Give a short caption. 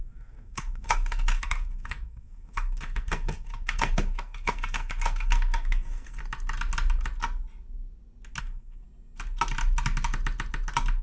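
Typing on a computer keyboard: several quick runs of keystrokes separated by short pauses, with scattered single key clicks between them.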